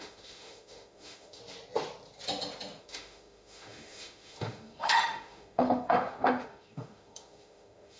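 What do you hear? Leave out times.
Ceramic plates and a metal frying pan being handled on a kitchen counter: irregular clattering knocks and clinks.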